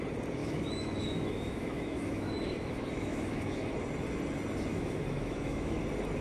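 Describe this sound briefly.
Metal lathe running with a steady hum, turning a steel sliding-gate wheel.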